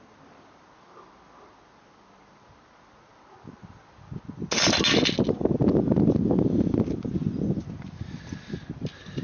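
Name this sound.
air rifle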